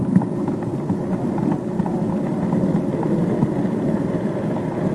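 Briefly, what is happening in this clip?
HO scale model diesel locomotives and freight cars running past on the track: a steady low rumble of motors and wheels, with scattered light clicks of the wheels over the rails.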